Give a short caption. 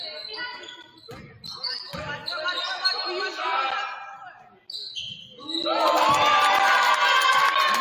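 A basketball being dribbled on a hardwood gym floor, with players and spectators shouting around it and echoing in the gym.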